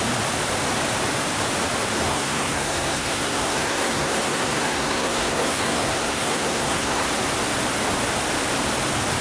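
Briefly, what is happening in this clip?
Tall man-made indoor waterfall pouring down a planted tower: a steady, unbroken rush of falling water.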